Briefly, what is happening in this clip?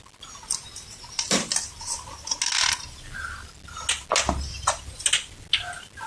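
Plastic sleeve pages and tissue interleaves of a portfolio display book being handled and turned: scattered, faint crisp crackles and rustles with short quiet gaps.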